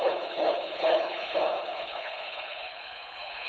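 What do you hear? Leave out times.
Sound system of a Broadway Limited Paragon2 HO-scale Pennsylvania Railroad 2-10-0 Decapod model locomotive, heard through its small onboard speaker.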